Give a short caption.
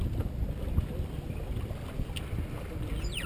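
Steady rush of wind over the microphone and water along the hull of a C&C 34/36 sailboat under sail.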